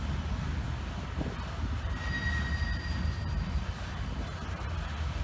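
Freight train of steel-coil flatcars rolling past, wheels rumbling steadily over the rails, with a brief high-pitched wheel squeal a little under two and a half seconds in that lasts about a second.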